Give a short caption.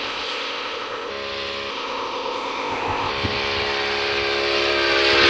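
A small engine vehicle passing by on a dirt road.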